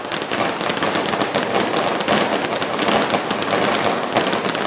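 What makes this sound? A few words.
firecracker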